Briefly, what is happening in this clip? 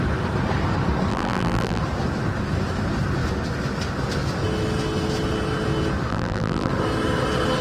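Steady road, wind and engine noise inside a car cabin at high highway speed. A held tone at more than one pitch sounds in stretches over it.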